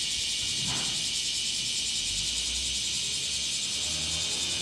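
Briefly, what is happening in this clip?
Chorus of bear cicadas (kumazemi) calling together.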